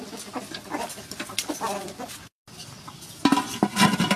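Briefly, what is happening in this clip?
Chickens clucking.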